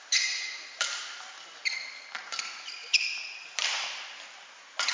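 Badminton rally: rackets striking a shuttlecock back and forth, about seven sharp, ringing pings in quick succession, irregularly spaced half a second to a second apart.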